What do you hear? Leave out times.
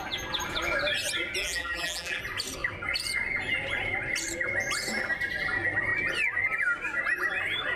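White-rumped shama (murai batu) singing continuously: a long, varied run of rapid whistles, sweeping notes and chattering calls, with other caged songbirds calling at the same time.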